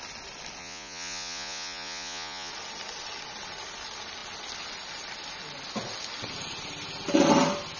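Chicken gravy frying in a wok over a wood fire: a steady sizzling hiss that gets louder about a second in. A brief louder sound comes near the end.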